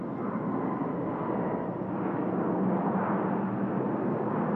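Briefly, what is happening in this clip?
Jet engines of a Boeing 737-800 passing close by.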